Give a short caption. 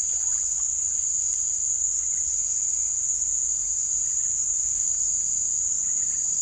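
Insect chorus: a steady, high-pitched drone.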